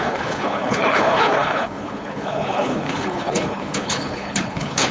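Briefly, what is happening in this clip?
A futsal ball being kicked and bouncing on a hard indoor court, many sharp knocks scattered through, with players' voices calling out at several points.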